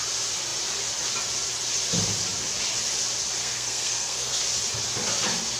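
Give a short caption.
Tap water running steadily into a stainless-steel sink while a pan is washed, with a few knocks of the pan against the sink.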